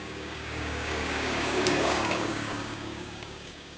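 A road vehicle passing by: its noise swells over about a second and a half, peaks, and fades away again.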